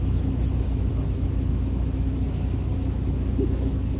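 Steady low rumble of outdoor background noise with a faint steady hum, and a brief hiss near the end.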